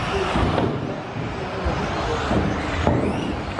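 Electric 1/10 RC buggies racing on an indoor track: a high motor whine that rises and falls with the throttle over tyre noise, echoing in a sports hall, with a sharp knock about two and a half seconds in as a car strikes something.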